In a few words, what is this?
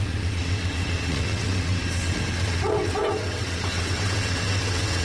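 passenger train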